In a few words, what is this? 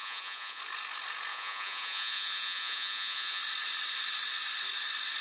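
truck exhaust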